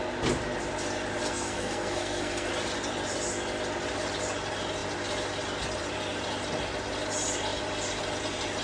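Tomato sauce and pasta water bubbling on the stovetop, with a steady hum underneath and scattered small pops. A single knock about half a second in.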